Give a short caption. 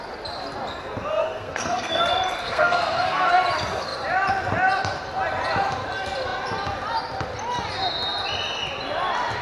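Indoor basketball game sound: many overlapping voices of players and spectators calling out, a basketball bouncing on the hardwood floor, and several short high sneaker squeaks.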